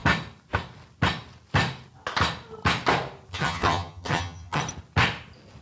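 A wooden rolling pin beating a towel-wrapped plastic bag of roasted chickpeas to crush them into powder: dull, even blows about two a second, stopping a little before the end.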